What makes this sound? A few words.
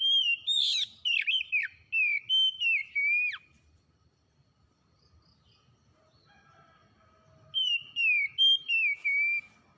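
magpie-robin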